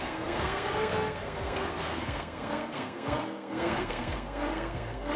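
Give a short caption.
LS1 V8-swapped Mazda RX-8 doing a burnout: the engine revs rise and fall over and over while the rear tyres spin and squeal on concrete.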